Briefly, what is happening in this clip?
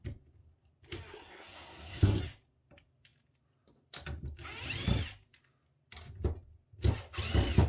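Cordless drill backing small screws out of a laptop power adapter's metal shielding. It runs in about five short bursts, each with a motor whine that rises and falls, after a few light handling knocks.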